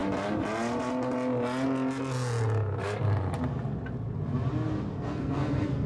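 Car engine revved through its exhaust as the car pulls away slowly: the pitch climbs and holds for a couple of seconds, drops about three seconds in, then a shorter rev rises and falls near the end.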